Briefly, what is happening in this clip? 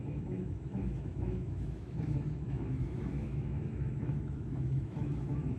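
A low, steady rumble of background noise with no distinct sounds standing out.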